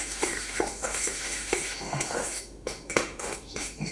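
A metal spoon stirring a dry flour mix in a stainless steel bowl: irregular scraping and light clinks of metal on metal.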